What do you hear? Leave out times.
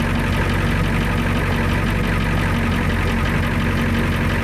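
The truck's 7.3-litre V8 diesel engine running steadily at idle with a diesel clatter while the bucket boom is being worked.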